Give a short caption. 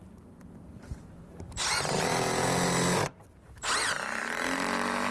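Cordless driver driving screws through timber battens into a timber-frame wall.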